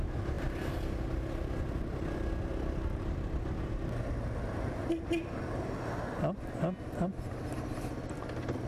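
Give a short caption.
Motorcycle engine running on the move.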